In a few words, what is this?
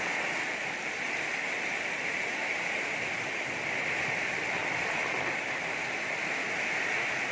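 rain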